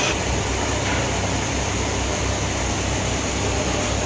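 The wood lathe's 2 HP, 1440 rpm electric motor running with a steady low hum.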